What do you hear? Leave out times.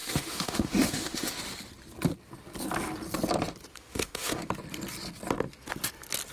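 Crinkling and rustling of a package wrapped in shiny packing tape being handled in gloved hands, with many sharp crackles and clicks.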